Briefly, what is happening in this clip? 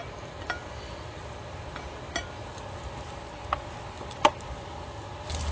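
Sliced green onions sizzling in hot oil in a nonstick frying pan, with scattered taps and scrapes of a spatula stirring them.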